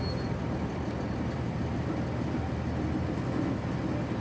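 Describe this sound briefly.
On-board sound of a 1999 NovaBus RTS transit bus's Cummins ISC inline-six diesel engine running steadily, heard from inside the passenger cabin.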